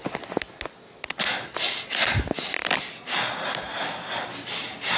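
Handling noise from a handheld camera rubbing and knocking against fabric: a quick run of sharp clicks, a louder scrape around the middle, one more click, then soft rustling.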